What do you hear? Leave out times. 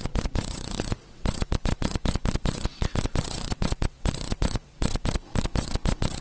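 Crackling electrical noise on the audio.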